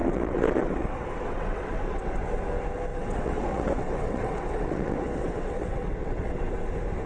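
Skateboard wheels rolling over asphalt, a steady rumble.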